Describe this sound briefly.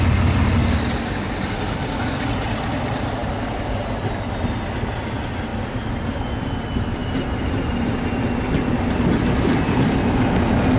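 A Class 47 diesel locomotive running past with its coaches.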